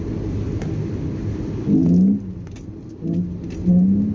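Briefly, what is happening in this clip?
BMW Z4 3.0i's M54B30 3.0-litre straight-six engine heard from inside the cabin, pulling along steadily over tyre and road noise.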